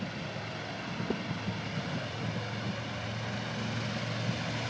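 B-25 Mitchell's two Wright R-2600 radial engines at takeoff power on the takeoff run, heard from a distance as a steady propeller drone that grows slowly louder.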